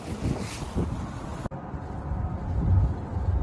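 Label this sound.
pickup truck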